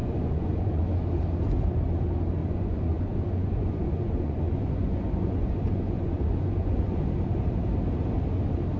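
Steady road and engine noise of a moving car, heard as an even low rumble.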